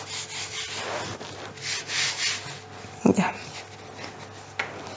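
Hand rubbing flour over a sheet of fresh egg-pasta dough on a wooden board: faint, soft brushing, with a light knock a little past three seconds and a small click near the end.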